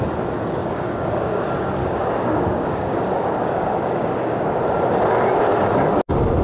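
Steady jet engine noise from a Boeing 777 on the runway. It breaks off abruptly about six seconds in and gives way to louder, deeper jet engine noise from a regional jet climbing out.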